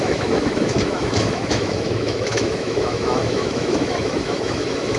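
ICF passenger coach running on the track, heard from beside the coach: a steady rumble of wheels on rail with a few sharp clicks of the wheels over rail joints, mostly between one and two seconds in.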